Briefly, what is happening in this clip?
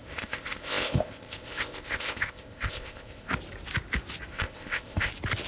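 Footsteps and rustling through forest-floor litter.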